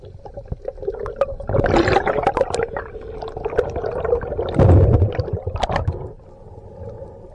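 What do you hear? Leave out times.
Muffled underwater sound picked up through a camera's waterproof housing while diving.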